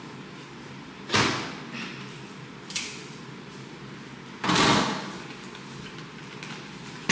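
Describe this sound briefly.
A Whirlpool refrigerator door is opened and shut, giving a few separate knocks and thumps.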